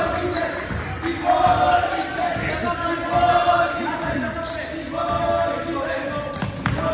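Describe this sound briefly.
Basketball being dribbled on a hardwood gym floor during a game, with repeated bounces and footfalls. Sneakers squeak a few times, and voices of players and spectators echo in the hall.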